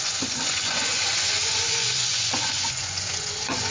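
Pieces of catla fish sizzling steadily as they fry in hot oil in a pan, with about three short clicks of a metal spatula against the pan as the pieces are turned, the last one the loudest.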